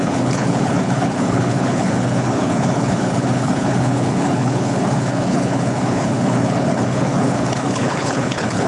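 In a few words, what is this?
wood chipper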